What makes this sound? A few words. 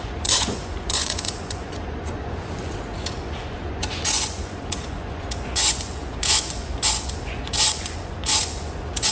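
ratchet wrench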